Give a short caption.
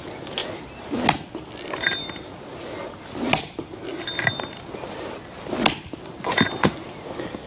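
Blunt axe chopping into a plum tree stump.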